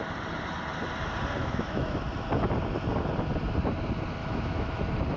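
Wind from a close tornado, a loud continuous rush buffeting the microphone with a heavy low rumble.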